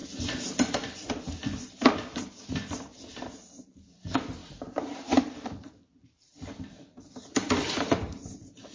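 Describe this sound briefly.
Sewer inspection camera being pushed through a drain pipe: dense, irregular clicking, scraping and knocking of the camera head and push cable in the pipe.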